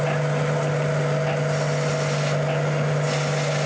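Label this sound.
truck engine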